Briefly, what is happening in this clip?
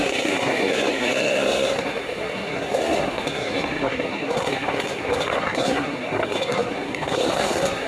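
Dirt bike engine running hard, its pitch rising and falling again and again as the throttle is worked and gears change.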